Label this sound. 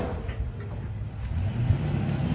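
pickup engine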